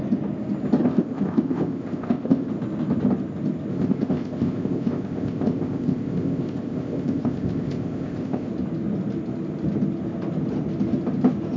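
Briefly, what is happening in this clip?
Tokyo Monorail train running at speed, heard inside the car: a steady rumble from its rubber tyres on the concrete guideway beam, broken by irregular knocks.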